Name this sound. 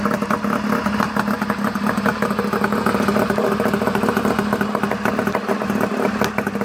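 car engine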